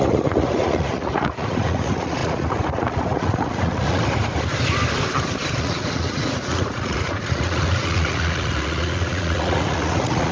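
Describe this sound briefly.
Motor scooter engine and road noise while riding in town traffic, steady with small rises and falls in speed.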